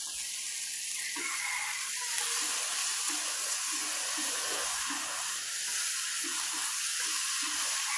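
Small freshwater shrimp (tép rong) sizzling steadily in a hot metal wok as they are dry-roasted with salt. From about two and a half seconds in, chopsticks stir them in an even rhythm of a few strokes a second.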